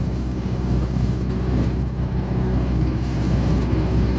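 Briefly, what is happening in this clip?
A steady engine drone with a stack of low hum lines, under the crackle of a stick-welding arc running a 3.2 mm electrode on a steel pipe joint.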